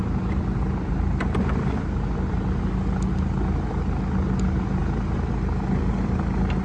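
A steady low background hum, with two light clicks about one and a half seconds in as a front parking sensor is pressed into its plastic mount on the back of the grille.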